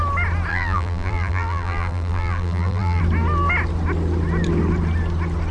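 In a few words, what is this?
goose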